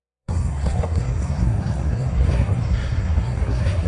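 After half a second of silence, a steady low rumble of ambient noise, with faint high-pitched chirping like insects and a couple of soft clicks about a second in.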